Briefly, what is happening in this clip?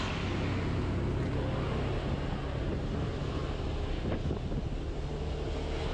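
Wind rushing over the microphone of a camera on a moving motorcycle, with the motorcycle's engine and road noise underneath.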